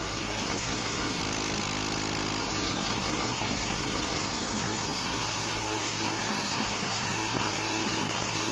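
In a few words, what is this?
small engine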